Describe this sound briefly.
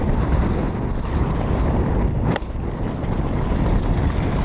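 Wind buffeting the camera microphone over the rumble and rattle of a mountain bike rolling fast on a dirt trail.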